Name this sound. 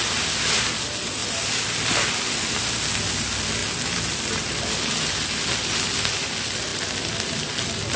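frying food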